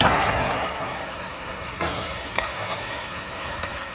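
Ice hockey play in an echoing rink: a loud bang about a quarter second in that rings on through the arena for about a second, then a few lighter knocks about two seconds in and near the end.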